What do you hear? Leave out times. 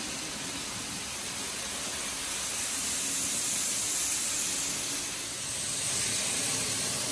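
N gauge model trains running on the layout: a steady hiss of wheels rolling on the rails with a faint motor hum, swelling slightly as a train passes close.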